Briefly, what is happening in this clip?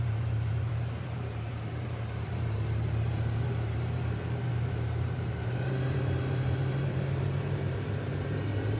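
Yamaha 115 outboard motor running at speed with water rushing along the hull, its hum stepping up in pitch now and then.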